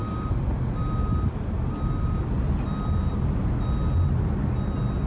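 Garbage truck's backup alarm beeping steadily: six half-second beeps about a second apart, over a low rumble.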